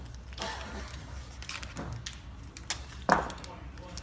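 Blue painter's tape being handled and pulled off its roll, with a few short faint rips and clicks. The sharpest comes about three seconds in.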